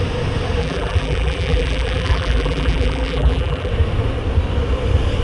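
Distant aerobatic aircraft's engine as a steady drone, under heavy wind buffeting on the microphone.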